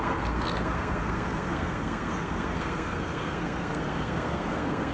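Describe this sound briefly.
Rush of road traffic noise.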